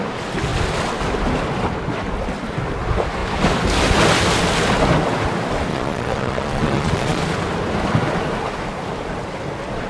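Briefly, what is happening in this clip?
Small sea waves washing against shoreline rocks.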